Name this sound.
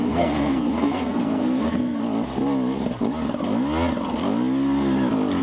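motorcycle engine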